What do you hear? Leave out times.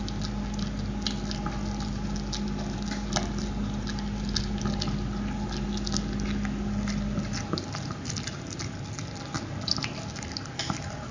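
Maltese dog chewing a slice of dried pig ear: a quick, irregular run of small crunching clicks.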